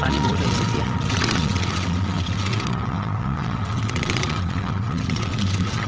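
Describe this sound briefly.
Steady low rumble of a moving vehicle heard from inside its cabin while it travels, with faint voices in the background.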